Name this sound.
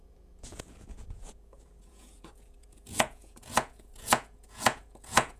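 knife chopping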